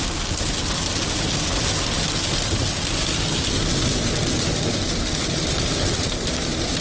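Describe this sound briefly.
Steady noise inside a Subaru's cabin driving at highway speed in heavy rain: rain hitting the roof and windshield, mixed with tyre noise on the wet road.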